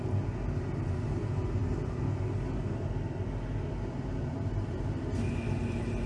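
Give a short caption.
Glassware clinking: a glass flask knocks a few times against a glass jar as blue nitric acid solution is poured into it, over a steady low rumble of lab equipment running.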